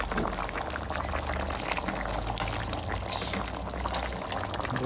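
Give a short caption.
Pork sinigang broth boiling in a metal pot: a steady bubbling with many fine crackles and pops.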